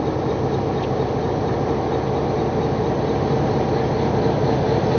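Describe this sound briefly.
A train rolling along the rails.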